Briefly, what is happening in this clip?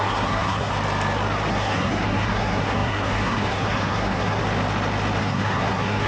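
LS XR4040 compact tractor's diesel engine running steadily under load as its loader forks push into brush.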